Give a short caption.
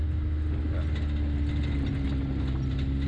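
Side-by-side UTV engine running steadily under way, its pitch dipping and rising a few times with the throttle.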